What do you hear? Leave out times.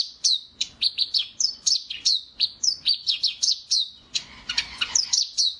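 Sparrows chirping.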